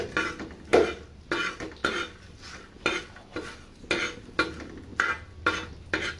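Steel spoon scraping and stirring whole spices on an iron griddle (tawa) as they are dry-roasted, in quick regular strokes about two a second.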